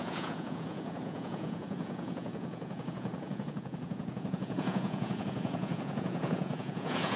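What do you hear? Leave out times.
Light helicopter with a two-blade main rotor lifting off and hovering low, its rotor and engine running loud and close with a thin high whine over the rotor noise.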